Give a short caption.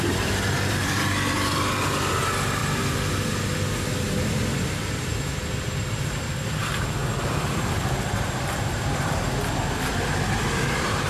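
A steady low rumble.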